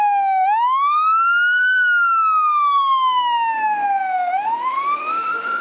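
Fire engine siren wailing: its pitch slides slowly down, then sweeps quickly back up, about once every four seconds. Near the end a rushing hiss joins it as the truck passes on the wet street.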